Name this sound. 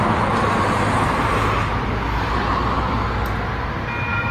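train horn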